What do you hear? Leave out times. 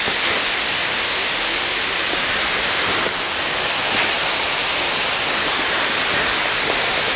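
Steady rushing of a waterfall, an even hiss without pauses, with a few faint footfalls on a dirt trail.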